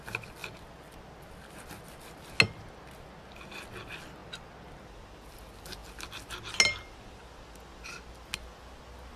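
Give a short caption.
Knife and fork cutting a cooked steak: repeated bouts of the blade sawing through the meat and scraping the surface beneath, with the fork's tines clinking.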